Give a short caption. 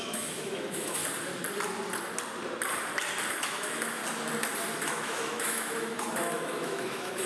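Table tennis play: a celluloid ball clicking sharply off rubber paddles and bouncing on the table, in short rallies. Voices chatter throughout, with further ball clicks from other tables around the hall.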